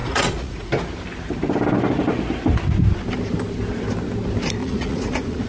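Hotel room door's lever handle and latch clicking, then a low thud about two and a half seconds in as the door shuts, followed by a steady low hum along the hotel corridor with a few faint soft steps; the hallway's hum sounds really creepy.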